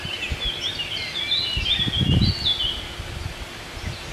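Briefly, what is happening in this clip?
Small birds singing in the trees, with many short chirps and trills.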